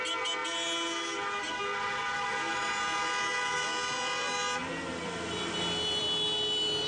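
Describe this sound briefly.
Many car horns honking together from a passing motorcade, several held at different pitches at once.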